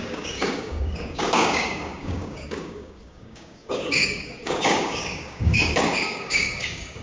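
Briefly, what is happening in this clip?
Squash rally: the ball cracks off rackets and smacks the walls in about a dozen irregular knocks, with short sharp squeaks of court shoes on the wooden floor between them, echoing in the court.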